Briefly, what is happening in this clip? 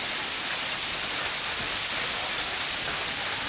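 Heavy hail and rain falling on pavement and parked vehicles: a loud, steady hiss with no let-up.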